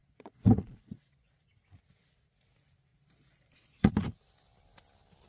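Two heavy thuds, about a second in and about four seconds in, with a few lighter knocks: freshly dug rhizomes and other items being dropped and set into a plastic basket.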